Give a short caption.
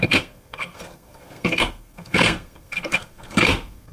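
Lego Technic pieces clicked together by hand as pins, liftarms and axles are pressed into place.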